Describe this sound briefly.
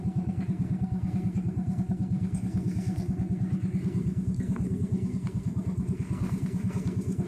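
A small engine running steadily at an even, unchanging idle.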